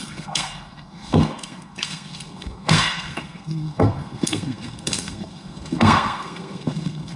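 Axe chopping into a felled log: four heavy strikes, one to two seconds apart, with fainter knocks between them.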